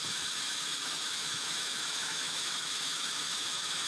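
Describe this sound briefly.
Sawmill band saw running steadily as timber planks are fed through it, a loud continuous whine with a high hiss.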